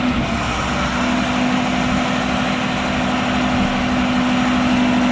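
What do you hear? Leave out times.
Mack front-loading garbage truck running with a steady drone that dips and rises in pitch several times as its hydraulic arms work the forks to lift a dumpster. A few loud metal clanks come from the forks and bin.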